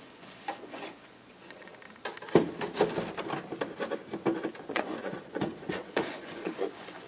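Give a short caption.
Hands fitting a toy sail barge's fabric sail canopy and thin plastic poles: fabric rustling and many small plastic clicks and taps.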